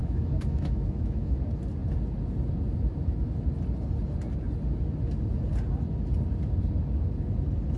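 Steady low rumble of an Airbus A321's engines and rushing air, heard inside the cabin from a window seat over the wing during the approach, with a faint steady whine underneath.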